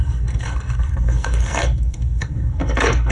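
Paper sticker sheets in a sticker book being handled, with small soft rustles and one sharp crisp rustle about one and a half seconds in. Speech starts near the end.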